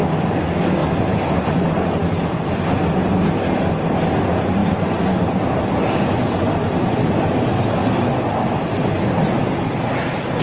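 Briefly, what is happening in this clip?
Toronto Rocket subway train running through a tunnel, heard from inside the car.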